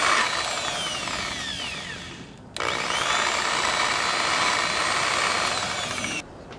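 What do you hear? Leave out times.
Corded electric rotary buffer running at speed while a screwdriver is held against its spinning pad to scrape off caked carnauba wax; the motor note sags under the load.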